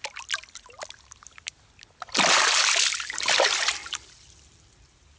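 Shallow lake water splashing as a largemouth bass is let go from a hand and kicks away: faint drips and trickles, then a burst of splashing lasting about two seconds, loudest near its end.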